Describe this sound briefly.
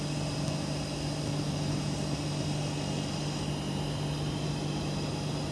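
Steady hum of kitchen machinery running, with a few constant tones and no change in level.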